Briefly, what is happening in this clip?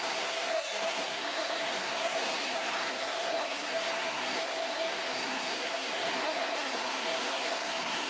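iWoly cyclonic stick vacuum running steadily on a hard floor: a continuous rush of air with a high whine held on one note, fairly quiet for a vacuum, with a couple of brief dips as the floor head is moved.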